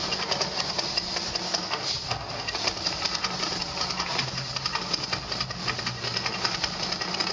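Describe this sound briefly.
Hiss and crackle of the Mirage volcano attraction's gas-fed fire effects, with a steady low hum underneath.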